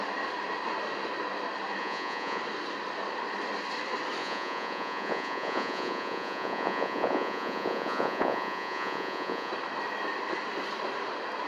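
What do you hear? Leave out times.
Tank cars of a long freight oil train rolling steadily past close by: continuous rumble and rattle of wheels on the rails.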